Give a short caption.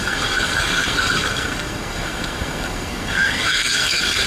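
Small electric motor and gear train of an RC rock crawler whining as it drives the truck up a rock slab.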